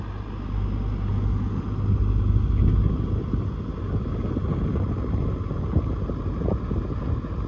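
Kubota rice combine harvester running with a steady rumble while its unloading auger feeds harvested rice grain up the raised arm and out of the spout into a bulk bag.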